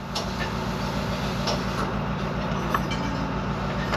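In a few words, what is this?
universal joint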